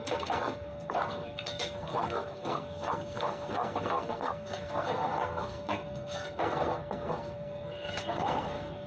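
Metal spatula scraping and knocking against a metal kadai while stirring a thick ground-lentil paste. The strokes are irregular, roughly two a second; the paste is being cooked down with spices until it comes together.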